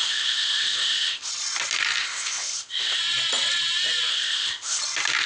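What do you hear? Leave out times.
LEGO Mindstorms sorting machine running.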